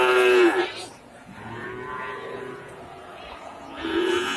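Cattle mooing: a loud call at the very start, a fainter one about two seconds in, and another loud call near the end.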